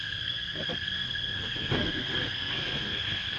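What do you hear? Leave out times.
A steady chorus of insects: a continuous high buzz held at a few fixed pitches.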